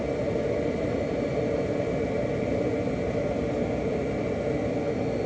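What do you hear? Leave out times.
Vacuum cleaner running steadily while the truck's interior is cleaned: a constant loud whoosh with a faint steady whine.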